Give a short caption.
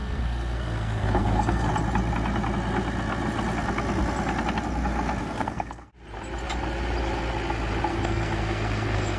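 Diesel engine of heavy earthmoving machinery running steadily.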